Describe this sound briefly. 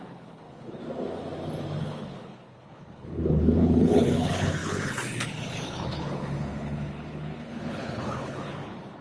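Road traffic heard from a camera mounted outside a moving car, with engines running.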